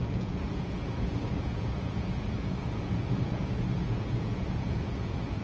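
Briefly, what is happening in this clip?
Steady low rumble of a CAF Urbos 3 streetcar running along its track, heard from inside the car just behind the operator's cab.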